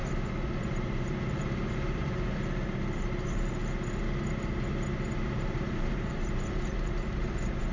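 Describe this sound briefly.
Fiat 80-90 DT tractor's four-cylinder diesel engine running steadily as the tractor drives along the road, heard from inside the cab.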